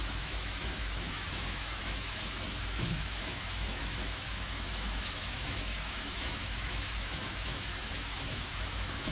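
Steady hiss with a low hum underneath, and a faint knock about three seconds in.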